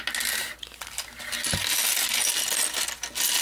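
Small plastic LEGO bricks tipped out of a clear plastic case, clattering and rattling onto a wooden tabletop, with a knock about halfway through and a quick run of clicks after it.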